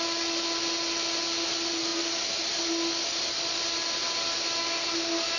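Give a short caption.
Mini CNC router's spindle milling a wood relief with a 4 mm radiused carving bit: a steady whine with overtones over a constant hiss of cutting.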